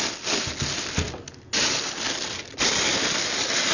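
Thin plastic bag crinkling and rustling as it is wrapped around a full-size football helmet, with a brief lull about one and a half seconds in.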